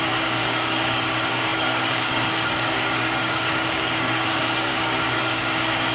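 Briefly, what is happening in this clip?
Metal lathe running steadily under power feed, taking a light 0.010-inch skim cut along a turned, ground and polished steel shaft to check it for taper. A constant machine hum with a few held tones, unchanging throughout.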